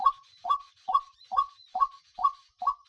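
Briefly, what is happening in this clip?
White-breasted waterhen calling.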